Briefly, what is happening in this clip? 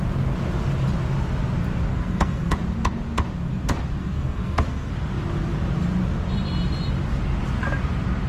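Knife chopping roast duck on a thick round wooden chopping block.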